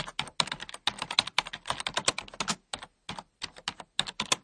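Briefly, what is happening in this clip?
Typing on a computer keyboard.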